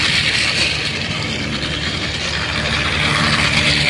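Battery-powered toy Thomas the Tank Engine train running around its plastic track: a steady whirr from its small motor and gears, with a faint low hum underneath.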